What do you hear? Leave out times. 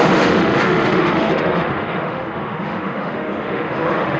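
Sukhoi Su-30MKI fighter jet's twin turbofan engines during a display routine.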